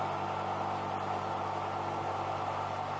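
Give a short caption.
Electric jigsaw running steadily, its blade cutting through thick blue foam board.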